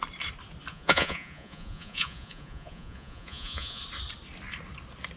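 A steady, high-pitched chorus of night insects, with a few sharp clicks and knocks from camp cookware being handled, the loudest about a second in.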